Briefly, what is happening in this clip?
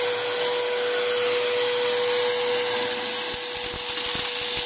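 Bagless upright vacuum cleaner running steadily with a constant motor whine over the rush of suction. It is pushed over carpet sucking up a pile of paper confetti and glitter, which crunches and rattles as it goes up.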